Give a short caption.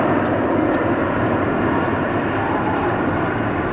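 Jet noise from an RF-4E Phantom II's twin General Electric J79 turbojets in flight: a steady, distant rumble that slowly fades.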